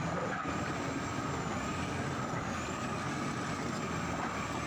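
Crawler bulldozer's diesel engine running steadily as the machine works through a rocky stream, with a steady high whine over the engine noise.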